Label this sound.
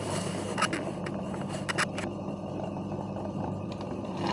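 sewing machine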